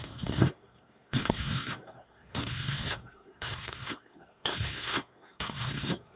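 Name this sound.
arc welder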